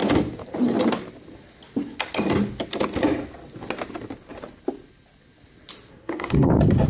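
Domestic sewing machine stitching in short, stop-start runs along a shirt collar edge, with small clicks and knocks of the fabric being handled in between; the longest and loudest run of stitching comes about six and a half seconds in.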